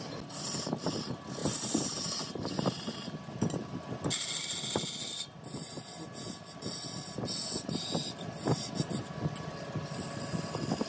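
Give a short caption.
Wood lathe turning, with a tool cutting and scraping against the spinning wood. It makes an uneven rasping hiss broken by many small clicks and knocks, over a faint steady hum.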